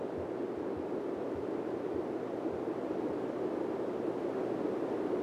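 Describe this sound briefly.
Steady rush of wind and water as a Baltic 38 DP sailing yacht under sail drives its bow through choppy sea.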